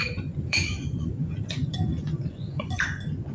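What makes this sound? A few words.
fork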